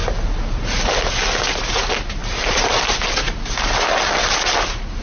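Rustling and crinkling of fabric being handled and sorted, in irregular bursts that grow louder near the end.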